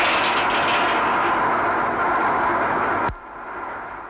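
Loud, steady rush of gas venting from a pipe on an offshore gas rig. It starts suddenly and cuts off abruptly a little after three seconds.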